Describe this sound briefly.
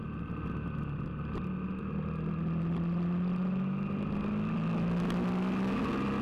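Suzuki TL1000R's 996 cc V-twin engine heard onboard at track pace.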